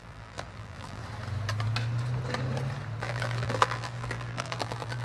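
Skateboards on concrete: scattered sharp clacks and knocks of boards hitting the ground. About a second in, a steady low rumble of wheels rolling over concrete starts and carries on.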